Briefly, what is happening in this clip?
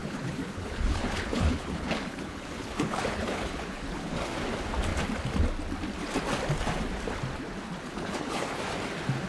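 Small sea waves washing and lapping at the shore, recorded just above the waterline.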